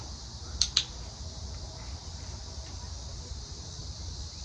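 A sharp double click about a second in, the two clicks a fifth of a second apart: a dog-training clicker pressed and released to mark the dog's behaviour. Under it, a steady high hum of insects.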